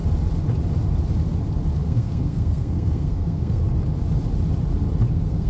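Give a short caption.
Steady low rumble of road and engine noise inside a car driving on a wet highway.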